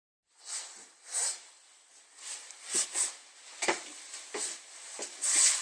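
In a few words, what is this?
footsteps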